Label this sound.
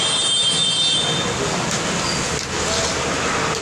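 street ambience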